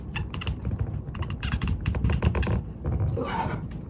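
Plastic ab-roller wheels rolling back and forth on a wooden floor and exercise mat, with a low rumble and a quick run of small rattling clicks.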